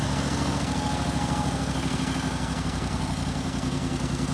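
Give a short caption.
A John Deere LX277 garden tractor's 17 hp Kawasaki V-twin engine runs steadily while warming up after a cold start.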